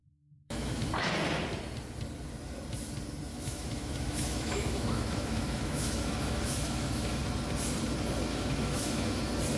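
A loud whoosh about a second in, then the steady rumble and hiss of a vacuum lifter's pump running as it holds sheet metal on its suction pads, with short hisses of air recurring every second or so.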